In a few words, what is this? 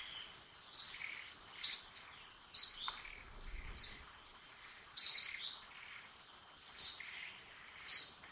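bird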